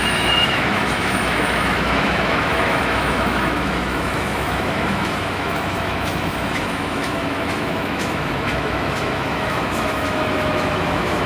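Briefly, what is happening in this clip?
Munich S-Bahn class 423 electric multiple unit running into the station and past at close range: a steady rumble of wheels on the rails, with a faint electric whine from its traction equipment.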